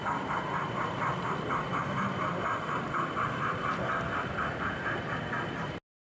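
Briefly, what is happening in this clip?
Model steam locomotive and train running on an exhibition layout.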